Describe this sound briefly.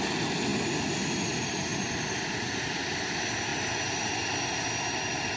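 ATR 72 twin turboprop engines running at ground idle as the airliner taxis to a stop, a steady propeller drone under a high turbine whine.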